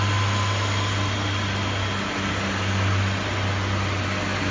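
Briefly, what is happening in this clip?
Pacer diesel railbuses running on the line.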